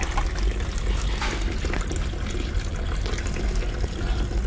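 Water trickling and splashing while a wet kitten is washed by hand in soapy water.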